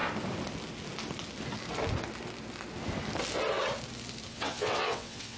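Fried rice sizzling on a hot electric griddle, with several louder scraping strokes as tongs turn and toss it.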